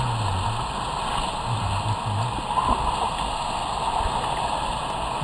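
Swimming pool water heard through a submerged camera: a steady muffled underwater rush, with low muffled tones rising and fading a few times.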